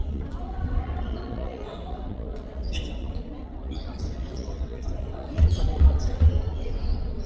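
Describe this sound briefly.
A basketball bounced on the gym floor in short runs of dribbles at the free-throw line, with spectators talking throughout.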